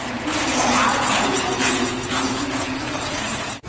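Figure skate blades scraping on rink ice during a one-foot spin, faint over hollow rink background noise with distant voices. It cuts off suddenly near the end.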